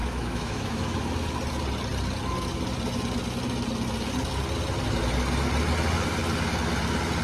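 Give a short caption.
Tractor diesel engines running hard under heavy load, a steady low drone with slight wavering, as an HMT 5911 and a Sonalika 60 pull against each other.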